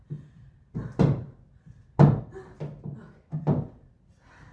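A metal ladder hooked against a wall knocking and clanking under a person's weight as she climbs and shifts on its rungs: about eight separate thuds, the loudest about halfway through.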